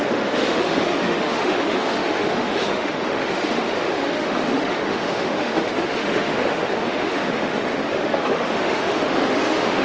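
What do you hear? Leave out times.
Fast river current rushing steadily over a rocky riffle, a constant close-by water rush.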